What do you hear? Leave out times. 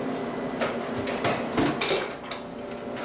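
Kitchen utensils and pots clattering and knocking: about ten sharp knocks at irregular intervals, over a steady faint hum.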